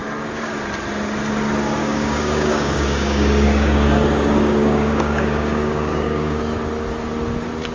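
A car driving past on the road: its engine and tyre noise grow louder as it approaches, peak about three seconds in, then fade away.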